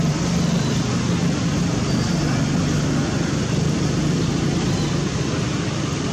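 Steady loud background rumble with a low hum and a hiss over it, unchanging throughout.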